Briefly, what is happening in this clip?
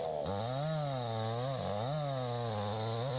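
Two-stroke chainsaw cutting into the trunk of a rubber tree, its engine pitch wavering up and down as the chain loads and frees in the cut.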